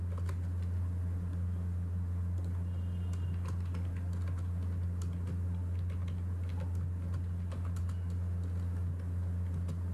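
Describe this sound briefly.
A loud, steady low hum with scattered clicks of computer keyboard keys being typed.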